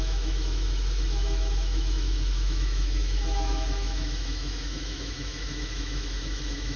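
Haas VF0 vertical machining center spindle running steadily at around 2,000 RPM during a spindle speed check, a steady low hum with faint thin high tones. The low hum thins slightly about four and a half seconds in.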